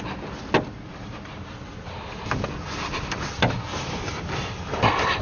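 A canoe carried overhead on a man's shoulders while he walks across grass: footsteps, with a few scattered knocks and creaks from the hull and his grip. A steady low hum runs underneath.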